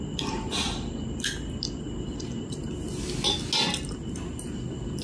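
A person eating by hand close to the microphone: soft wet mouth and chewing sounds with scattered small clicks, and two sharper smacks about three and a half seconds in as a mouthful goes into the mouth.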